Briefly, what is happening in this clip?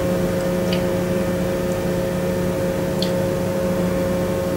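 Fan oven running with a quiet, steady hum, with a few faint scattered clicks over it.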